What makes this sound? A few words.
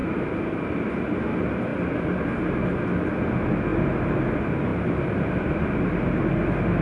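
bus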